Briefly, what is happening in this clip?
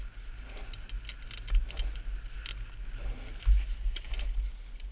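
Mountain bike descending a dirt forest trail, heard from a helmet-mounted GoPro: a steady wind rumble on the microphone, tyres rolling over dirt and roots, and many sharp rattles and knocks from the bike over bumps.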